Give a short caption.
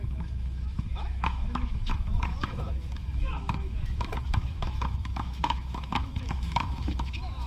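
One-wall paddleball rally: solid paddles striking the small rubber ball and the ball hitting the concrete wall and court, an irregular series of sharp cracks.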